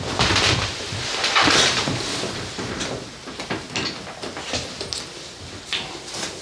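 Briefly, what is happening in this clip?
Rustling and scattered light knocks and clicks from two people moving against each other at close range.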